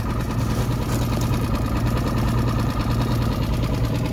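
Boat engine idling, a steady low drone.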